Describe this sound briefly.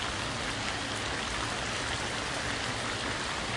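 A steady, even hiss like rain or spraying water, with no rhythm or change.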